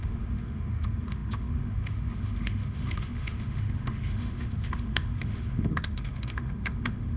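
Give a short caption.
Scattered small metallic clicks and taps of a screwdriver and carburetor parts as a part is fitted down inside an aluminium carburetor body, over a steady low hum.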